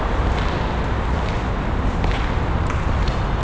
abandoned factory, Neukölln, Berlin - walk in empty factory
walk in abandoned CD factory, broken disks all over on the ground, hum of surrounding traffic in the large hall.
(SD702, Audio Technica BP4025)